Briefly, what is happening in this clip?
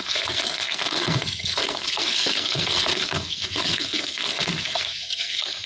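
Dry sand-and-cement chunks crushed and crumbled by hand into a tub of water: continuous gritty crackling with many sharp snaps, along with splashing and sloshing as pieces and powder drop into the water.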